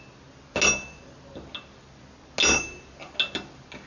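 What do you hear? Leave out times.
Metal spoon tapping and cracking the hard caramelized sugar crust of a crème brûlée in a ceramic ramekin. One light tap.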